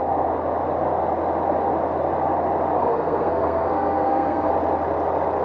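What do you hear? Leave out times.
HOT7000-series Super Hakuto diesel multiple unit pulling slowly into the platform, its diesel engines running with a steady low hum.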